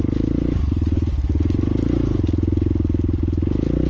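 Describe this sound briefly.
Hero XPulse 200 single-cylinder engine running as the bike rides a muddy trail.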